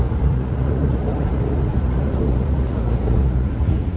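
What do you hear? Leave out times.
Railway carriage rolling along the track: a steady low rumble of wheels on rail, with a few scattered clicks.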